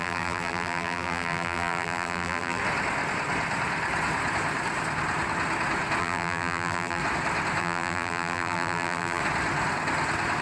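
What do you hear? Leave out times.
Sardar single-cylinder diesel engine running steadily on a concrete mixer, driving the turning drum by belt.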